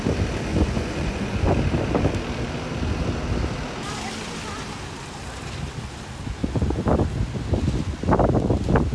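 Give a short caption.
Street traffic: cars and light trucks passing close by on a city road.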